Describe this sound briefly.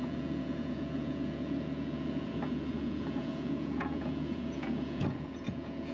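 Caterpillar 305E2 CR mini excavator's diesel engine running steadily while it lifts and sets large concrete retaining-wall blocks on a chain and hook, with scattered metal clanks and knocks.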